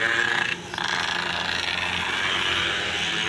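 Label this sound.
jet engine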